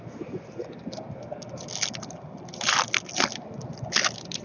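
Foil trading-card pack wrapper crinkling as it is torn open by hand, with several sharp crackles, loudest about three and four seconds in.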